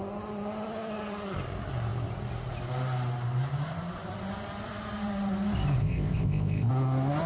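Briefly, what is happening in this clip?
Toyota GR Yaris Rally1 rally car's 1.6-litre turbocharged four-cylinder engine revving hard at full attack on a gravel stage. The engine note climbs and falls again and again through gear changes and lifts.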